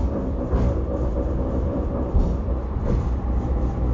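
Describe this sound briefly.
Tram running on its rails, heard from on board: a steady low rumble with scattered clicks and knocks of the wheels on the track.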